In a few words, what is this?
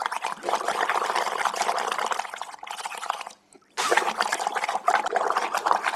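water bubbling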